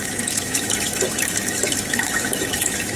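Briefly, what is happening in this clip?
Aquarium air stone bubbling steadily: a continuous wash of water with many tiny crackles from bubbles breaking at the surface.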